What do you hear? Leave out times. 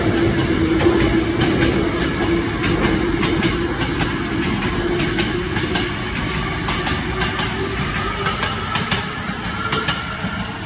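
A train passing on the tracks alongside, rumbling and clattering.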